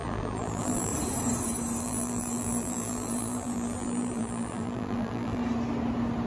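N700-series Shinkansen train rolling slowly into the platform and coming to a stop, with a steady hum. A high squeal from the train joins about half a second in and stops about four and a half seconds in.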